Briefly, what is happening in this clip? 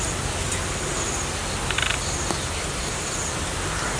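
Outdoor ambience.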